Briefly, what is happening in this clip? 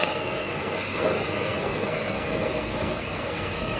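TIG welding on a steel exhaust pipe.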